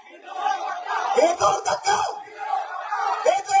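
A man shouting slogans through a microphone and loudspeaker, with a crowd shouting back, in loud bursts about one and a half seconds in and again near the end.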